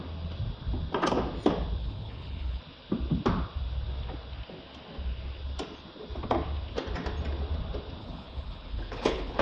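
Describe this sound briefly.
Irregular clicks, knocks and scraping of metal and plastic parts being handled inside the bare inner door of a VW Polo 9N3.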